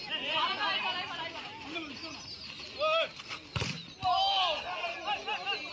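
Shouting voices on a volleyball court, cut by one sharp smack of the ball being struck about four seconds in, followed at once by a loud shout.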